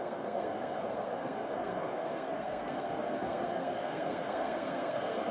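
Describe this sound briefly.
Ocean surf from a hurricane swell breaking and washing up the beach: a steady rush of white water.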